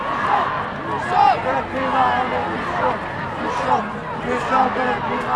Kunstberg, Brussel, België - Climate protests on the Mont des Arts
On est plus chaud que le climat!